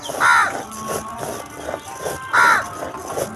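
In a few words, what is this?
bird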